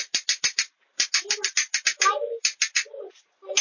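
Light, rapid clicking and tapping of a spoon against tiny metal bowls as batter is scraped from one bowl into another: two quick runs of clicks, then one sharper knock near the end.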